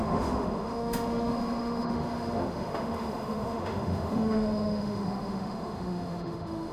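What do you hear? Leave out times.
Electric tram running on its rails, with a whine that glides up and down in pitch as it speeds up and slows, over steady wheel-and-rail rumble. A thin high whine runs throughout, and scattered clicks come through.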